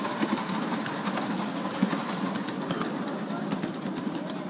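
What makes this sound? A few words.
miniature train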